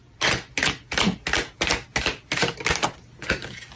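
A deck of tarot cards being hand-shuffled, the cards slapping together in a run of short, sharp strokes about three a second.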